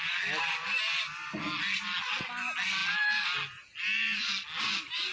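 Geese honking repeatedly in a string of short, nasal calls.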